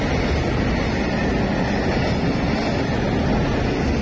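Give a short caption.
EF210 electric freight locomotive and its long train of container wagons passing through a station without stopping.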